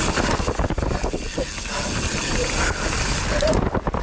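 Wind buffeting the camera microphone over the rumble of knobby tyres on dirt and leaves, as a downhill mountain bike descends fast with a steady clatter of small rattles and knocks from the bike over the rough trail.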